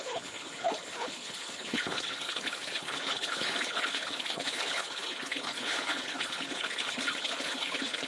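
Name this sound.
running water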